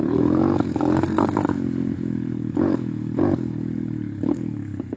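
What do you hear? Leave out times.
Small dirt bike's engine revved hard and dropping back, again and again, as the front wheel is popped up for wheelies. Scattered knocks and clatter from the bike come through between the revs.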